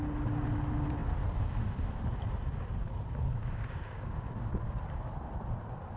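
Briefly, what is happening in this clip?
Strong wind buffeting a microphone carried on a moving electric scooter, a heavy steady rumble throughout.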